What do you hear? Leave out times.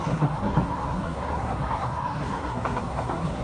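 Interior running noise of an SMRT C751B train at speed: a steady rumble of wheels on rail with light clatter.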